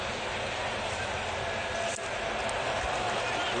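Steady murmur of a large ballpark crowd, with a single sharp click about two seconds in.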